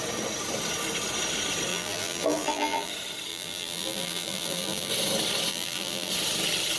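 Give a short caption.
Uzay 420 horizontal band saw running, its blade cutting steadily through a thick steel pipe.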